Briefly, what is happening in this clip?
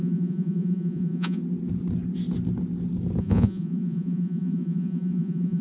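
Steady low hum of the bass boat's motor, made of several even tones.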